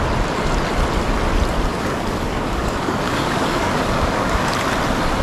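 Fast, shallow river rushing steadily over rocks in rapids, with wind buffeting the microphone in low rumbling gusts near the start and end.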